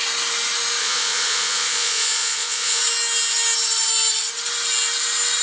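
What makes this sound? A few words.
rotary tool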